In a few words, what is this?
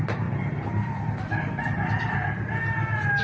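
rooster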